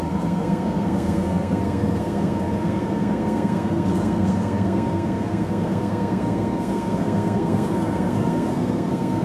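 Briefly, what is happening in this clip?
Airbus airliner's jet engines idling as it taxis, heard inside the cabin: a steady low rumble and hum with a steady high whine over it.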